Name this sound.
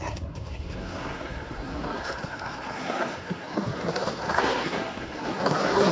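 lake waves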